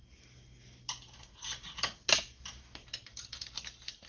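Loose chainsaw chain being handled and laid onto a bar, its metal links clicking and rattling in light, scattered clicks, with a sharper click about two seconds in.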